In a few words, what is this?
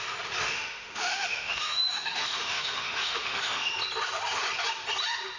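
power tool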